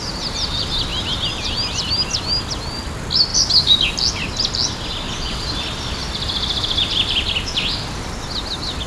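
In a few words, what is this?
songbird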